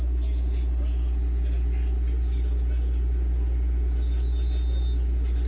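Steady low electrical hum from the turntable and amplifier setup, even in level throughout.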